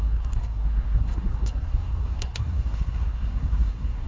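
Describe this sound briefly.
Steady low rumble of road traffic, with a few sharp clicks and taps of a utensil in a metal camping pan.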